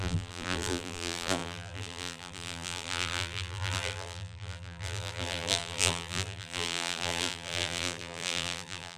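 Plastic wrapping crinkling and rustling irregularly, with scattered sharp crackles, as it is handled and pulled off a car amplifier being unpacked from its box.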